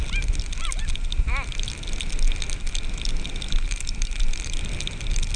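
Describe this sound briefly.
Wind rumbling on the microphone.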